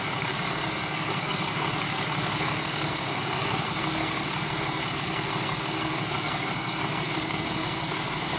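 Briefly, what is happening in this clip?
Ford 9600 tractor's turbocharged six-cylinder diesel engine idling steadily.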